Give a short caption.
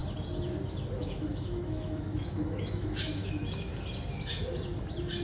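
Kittens chewing grilled dried fish: a run of irregular sharp crunches and clicks, with short high chirps of birds in the background over a steady low rumble.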